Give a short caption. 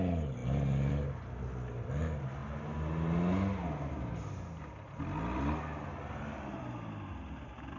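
Off-road 4x4 jeep engines revving hard in repeated rising and falling bursts as the jeeps claw up steep dirt slopes under load.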